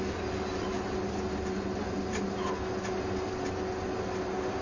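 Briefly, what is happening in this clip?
A DB class 140 (E 40) electric locomotive running, heard from inside its cab: a steady hum over rail running noise.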